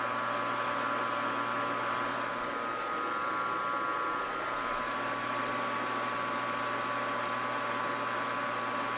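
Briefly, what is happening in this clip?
Grizzly G4003 metal lathe running at about 360 rpm while a cutoff tool is hand-fed into a spinning 3/8-inch rod to part it off.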